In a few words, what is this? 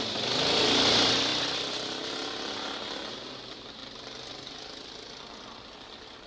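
motorcycle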